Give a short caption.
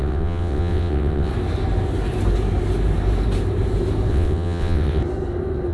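Steady low rumble and hum of a large passenger ferry's machinery heard inside the passenger deck.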